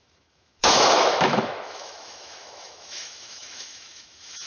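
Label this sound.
pistol shot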